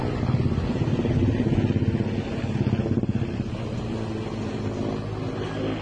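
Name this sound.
engine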